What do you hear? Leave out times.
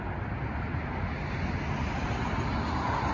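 A car driving past on the street, a steady noise of tyres and engine that swells and eases, over continuous background traffic noise.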